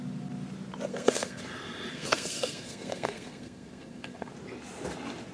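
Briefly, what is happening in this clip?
Cardboard action-figure boxes with plastic windows being handled and stacked, giving a few light knocks and scrapes of cardboard against cardboard.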